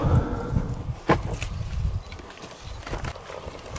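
Grapevine leaves rustling and stems and bunches being handled while grapes are picked by hand, with scattered sharp clicks; one sharp click a little over a second in is the loudest.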